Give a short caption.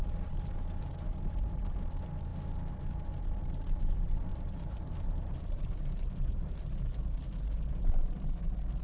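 Steady low rumble inside a moving car's cabin: engine and tyres on a wet road.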